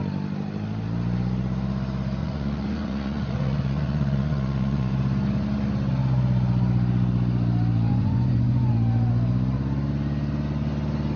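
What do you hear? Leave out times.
Toyota Land Cruiser hardtop engine running at raised revs under load as it winches and climbs out of deep mud, its pitch rising and falling slowly in long steady stretches.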